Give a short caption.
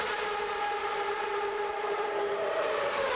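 CART Champ Car turbocharged V8 engines at high revs passing one after another on the track.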